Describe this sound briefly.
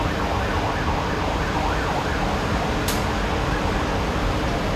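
Kawasaki light rail car running on its track, heard from inside the trailer car.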